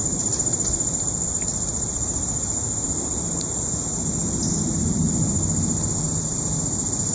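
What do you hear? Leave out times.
Steady high-pitched insect chorus, a continuous shrill trill typical of crickets or katydids in woodland, with low rustling underneath and a few faint ticks.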